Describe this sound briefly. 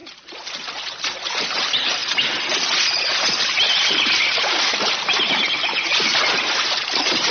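A baby laughing and babbling in short bursts, the pitch swooping up and down.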